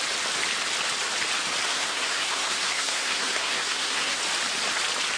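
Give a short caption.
Steady rush and splash of water pouring down a metal chute into a homemade pipe turbine and gushing out of its bottom into a creek.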